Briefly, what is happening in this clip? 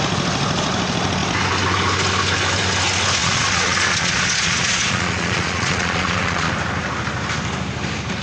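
Drum concrete mixer running, powered by a single-cylinder diesel engine: a steady engine drone under the churning of the concrete mix in the turning drum.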